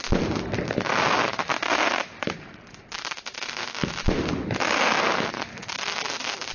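Fireworks battery firing shot after shot: four sharp bangs about two seconds apart, with a rushing hiss between them as the glittering shells climb.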